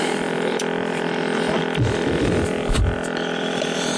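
Steady electric hum of a boat's livewell pump running, with a few soft knocks and clicks of fishing tackle being handled, the loudest about two and three seconds in.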